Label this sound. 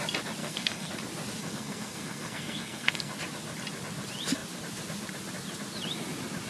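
puppy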